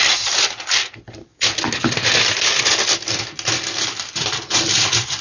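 Packaging crinkling and rustling in irregular handfuls as a brochure is unwrapped by hand, with a short pause about a second in.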